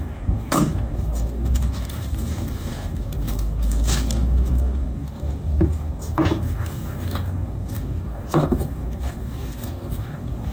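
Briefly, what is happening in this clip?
Hands working plants into a hanging basket.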